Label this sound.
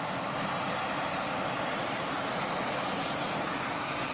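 jet engine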